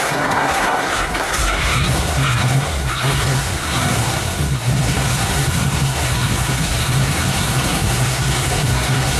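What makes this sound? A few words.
car engine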